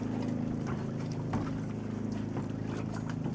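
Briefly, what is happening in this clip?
A boat engine running steadily at an even pitch, with a few short knocks over it.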